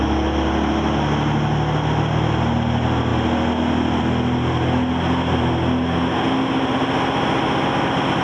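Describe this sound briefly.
2004.5 Dodge Ram 2500's 5.9 Cummins inline-six turbo diesel, fitted with an aftermarket pulse exhaust manifold, making a full-throttle pull on a chassis dyno.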